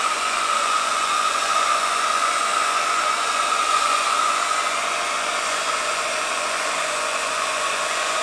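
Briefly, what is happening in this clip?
Remington Curl & Straight Confidence hot air styler with its curling wand attachment, its fan blowing air steadily with a steady whine over the rush.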